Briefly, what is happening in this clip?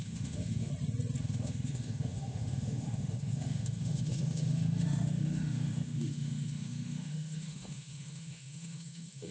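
A motorcycle engine running on the street close by.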